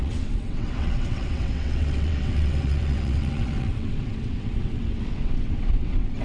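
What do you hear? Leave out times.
Heavy truck's engine running with a continuous low rumble of engine and road noise inside the cab while driving.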